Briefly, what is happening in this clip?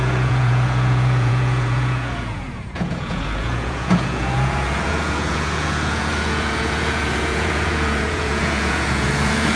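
Kubota machine's engine running steadily, its note shifting a few times as the throttle or load changes.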